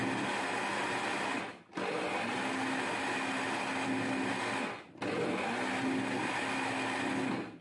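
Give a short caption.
Electric mixer grinder with a steel jar grinding thick, chilled jackfruit ice-cream mixture.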